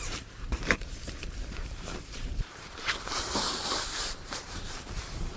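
Nylon fabric rustling with scattered clicks and knocks as camping gear is handled, then a burst of rustling in the second half as a down quilt is pulled out of its stuff sack. Wind rumbles on the microphone for about the first half.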